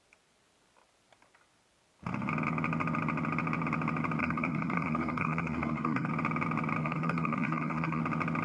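Motorcycle engine starting abruptly about one and a half seconds in and running at a steady idle for about seven seconds, then switched off, its pitch dropping as it dies. A few faint clicks come before it starts.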